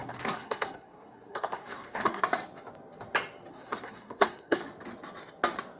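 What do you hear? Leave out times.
Metal tongs clinking and scraping against a metal oven tray and rack: a run of irregular clicks, clinks and short scrapes.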